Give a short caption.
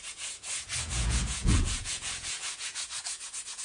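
Fingers rubbing and spreading white filler over a metal typewriter panel, an uneven run of short scrapes and light taps.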